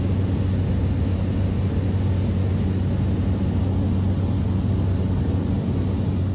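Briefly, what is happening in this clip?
Steady cabin drone of a small high-wing propeller airplane in flight: a constant, loud low hum from the engine and propeller that holds one pitch.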